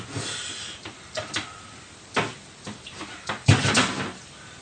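Kitchen handling noises: scattered clicks and knocks, with one louder thud a little under four seconds in.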